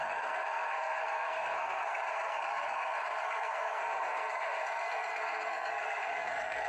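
Diesel engine sound from the ESU LokSound decoder in an HO scale Athearn Genesis GP15-1 model locomotive, played through its small onboard speaker and running steadily at low throttle as the model creeps along at speed step 5. It sounds thin, with little bass.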